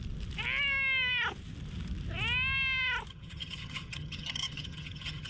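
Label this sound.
cat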